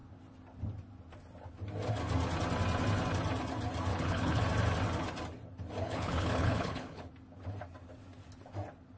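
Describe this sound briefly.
Brother domestic electric sewing machine stitching a zipper onto a skirt panel: a few light handling clicks.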